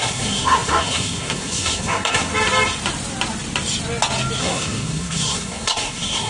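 A metal ladle scrapes and clanks against a large iron wok as egg fried rice is stirred and tossed over the heat, with the rice frying underneath. A vehicle horn toots in short pulses about half a second in, and again at about two to two and a half seconds in.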